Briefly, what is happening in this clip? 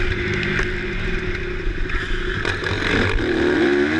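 Motocross bike engine heard close up from an onboard camera, revving up and dropping back again and again as the rider accelerates, shifts and slows through the corners.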